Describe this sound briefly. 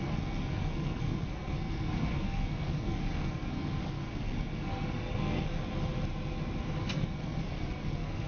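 Steady cabin noise inside a Boeing 777 during landing, from final approach to rolling out on the runway: engine and airflow noise with a deep rumble underneath.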